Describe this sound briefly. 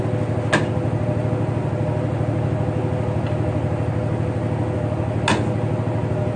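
Steady low drone of a fishing boat's engine.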